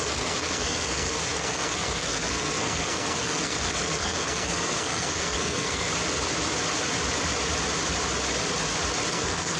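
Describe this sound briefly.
Small waterfall spilling over rocks into a pool: a steady, even rush of falling water.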